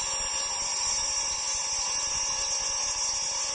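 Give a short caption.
AC TIG welding arc on aluminium, a hand-fed filler rod going into the aluminium engine mount.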